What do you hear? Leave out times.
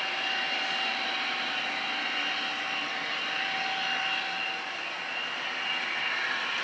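Model train running on a layout.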